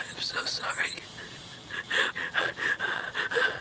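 A crying woman's rapid, shaky breathing close to the microphone: a few quick breaths at first, a short pause, then a fast run of short, gasping breaths.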